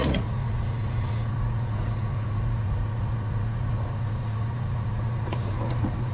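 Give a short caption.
Steady low electrical hum of repair-bench equipment.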